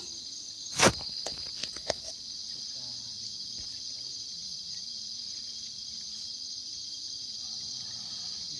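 Evening chorus of insects: a steady, high-pitched trilling. A sharp click about half a second in, followed by a few lighter clicks, stands out as the loudest sound.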